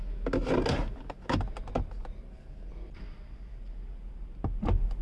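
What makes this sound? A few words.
car console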